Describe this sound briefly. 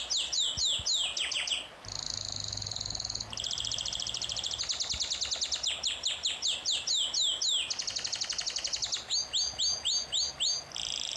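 Songbird singing a long string of fast trilled phrases, each a rapid run of repeated high notes, one phrase after another with short pauses between.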